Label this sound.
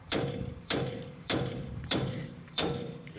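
hammer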